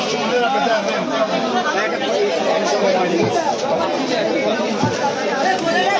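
Busy market chatter: many voices of vendors and shoppers talking over one another at once, steady throughout.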